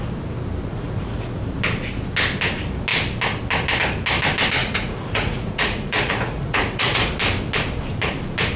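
Chalk writing on a blackboard: an irregular run of quick, sharp taps and short scratches as the letters go down, starting about two seconds in.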